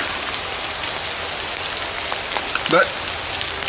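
Light drizzle: a faint steady hiss with scattered small ticks of drops landing close by.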